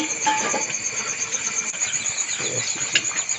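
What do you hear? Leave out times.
Crickets chirping in a steady, rapid, high-pitched pulsing trill.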